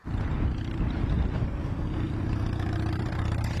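Steady low rumble of road traffic, starting abruptly a moment in and holding an even level.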